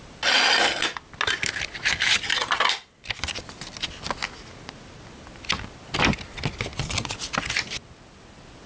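Handling noise from a cassette tape and its folded paper J-card insert: clicks, then crisp paper crackling and rustling as the insert is unfolded, broken by a moment of dead silence about two and a half seconds in.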